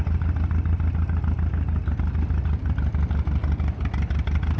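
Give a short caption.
1920 Cletrac Model W 12-20 crawler tractor's four-cylinder engine running steadily as the tractor drives along.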